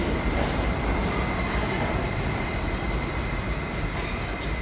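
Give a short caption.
Kawasaki R68A subway train rolling into a station and slowing, a steady rumble of steel wheels on the rails with a faint high steady tone above it, easing gradually quieter.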